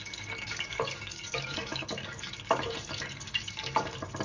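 Whole spices sizzling and crackling in hot oil in a metal pot, stirred with a wooden spatula that knocks against the pot three times.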